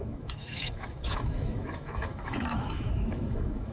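A few light clicks and clinks of a metal spork and knife handled and set down against a stainless steel camp plate and table, over a steady low rumble.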